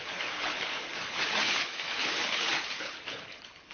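Thin plastic packaging bag rustling and crinkling as it is handled and pulled open. The crackly rustle is continuous and fades away shortly before the end.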